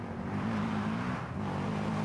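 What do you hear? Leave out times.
Racing quad (ATV) engines revving up and easing off again and again as they run the trail.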